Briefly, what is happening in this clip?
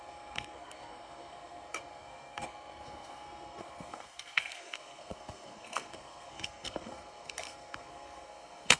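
Scattered clicks, taps and knocks of a TOYBOX 3D printer's housing and parts being handled.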